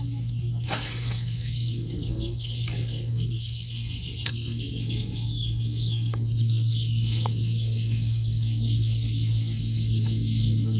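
Small birds chirping repeatedly over a steady low hum, with a few faint clicks.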